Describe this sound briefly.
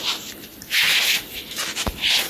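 Handling noise on a phone's microphone as the phone is put down on the floor: a knock.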